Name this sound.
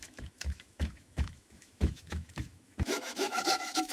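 hand saw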